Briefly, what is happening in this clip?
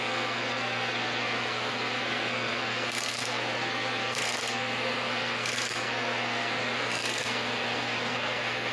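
Torque wrench set to 45 foot-pounds clicking as the connecting-rod cap bolts of a 5.7 Vortec V8 reach torque. There are about eight sharp clicks at irregular intervals, heard over a steady hum.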